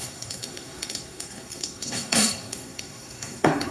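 Spatula knocking and scraping against a kadai (wok) of spices frying in hot oil, with two louder clatters, one past the middle and one near the end, among many small clicks.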